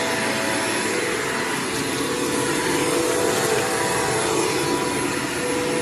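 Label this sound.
vacuum cleaner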